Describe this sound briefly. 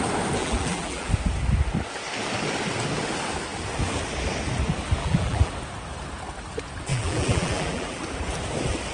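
Small waves washing onto a sandy shore, with wind buffeting the microphone in irregular low gusts.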